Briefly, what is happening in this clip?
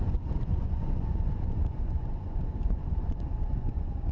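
Airflow rushing over a hang glider's wing-mounted camera in flight, a loud, steady low rumble of wind on the microphone. A steady whistle sits over it, drifting slightly in pitch.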